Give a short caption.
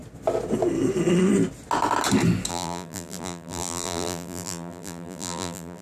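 A plastic yogurt container clattering and scraping on a wooden floor as a dog licks out the residue and shoves it along with her snout. The knocks and scrapes come in bunches.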